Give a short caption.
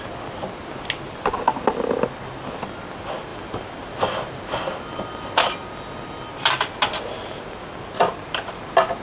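Scattered clicks and light metallic knocks of a part and tools being handled at the chuck of a small hobby lathe.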